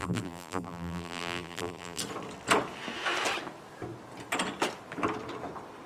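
Hydraulic trolley jack being worked to raise a car: scattered metallic clicks and clunks from the handle and lifting arm, with a sharp knock just under three seconds in and a few short scraping rushes.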